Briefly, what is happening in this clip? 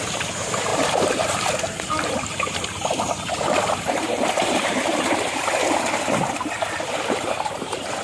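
Shallow muddy pond water splashing and sloshing as children wade through it and grope about with their hands, the sound swelling and easing irregularly.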